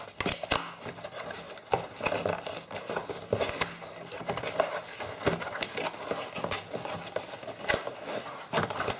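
Cardboard scraping and rustling with irregular clicks and knocks as a boxed product is tugged and worked out of a tight corrugated shipping carton.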